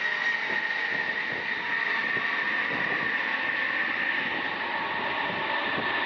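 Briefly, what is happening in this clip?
Jet aircraft engines running: a steady high whine over a rushing noise, the whine drifting slightly lower.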